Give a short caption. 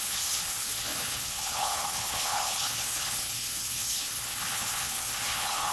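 Haas EC-630 horizontal machining center's pallet changer cycling over a steady hiss.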